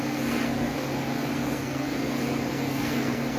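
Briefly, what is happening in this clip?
Steady low mechanical hum of a running motor, holding one even pitch, with a few faint soft noises over it.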